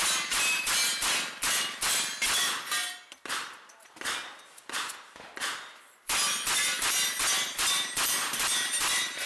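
Open-class competition revolver firing two rapid strings of shots, several a second, with a sparser few shots between them. Each hit sets steel targets clanging.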